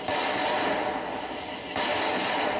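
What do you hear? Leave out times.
Aerial fireworks bursting.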